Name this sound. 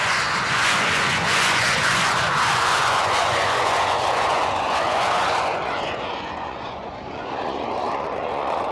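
aircraft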